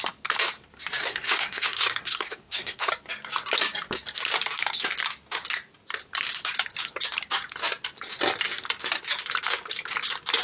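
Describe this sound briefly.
Aluminium foil being scrunched slowly in the hands: a quiet, irregular run of crinkles and crackles, used to imitate rain falling on a tin roof.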